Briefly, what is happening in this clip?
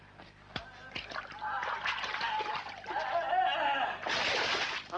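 Water splashing loudly as fighters fall and tumble in shallow paddy water.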